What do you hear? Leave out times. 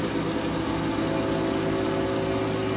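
Engines of heavy asphalt-paving machinery running next door, a steady mechanical drone.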